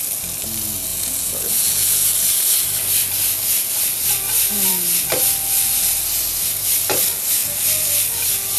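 Capsicum and carrot strips sizzling in hot oil in a frying pan, getting louder about one and a half seconds in as the pan is tossed. The sizzle swells and fades a few times a second with each toss. Two sharp knocks come near the middle, under two seconds apart.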